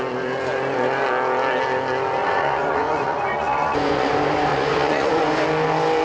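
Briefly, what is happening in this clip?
Small rally car engines running hard at high revs as the cars pass on a paved street stage.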